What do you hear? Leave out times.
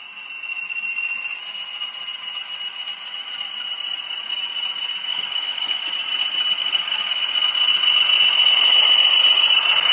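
Bachmann Class 20 model diesel locomotive with a sound decoder running past with its coaches.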